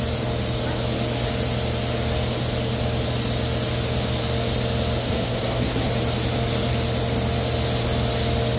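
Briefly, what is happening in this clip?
Gravity-feed air spray gun hissing steadily as it sprays primer onto a truck's body panel.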